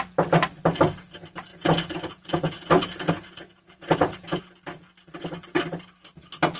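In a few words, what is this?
rack ear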